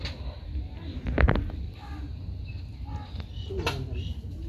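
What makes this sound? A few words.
handling noise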